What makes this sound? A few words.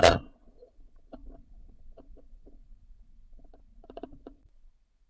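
shotgun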